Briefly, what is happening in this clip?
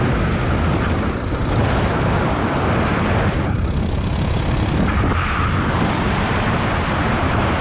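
Racing kart's engine running hard under load, heard from onboard, with a few brief dips as the driver lifts off for corners before it pulls again.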